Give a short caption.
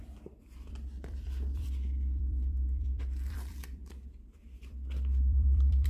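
A paper sticker peeled off its backing sheet, the sheet crinkling, with light clicks as plastic toy ice-cream pieces are handled, over a steady low hum.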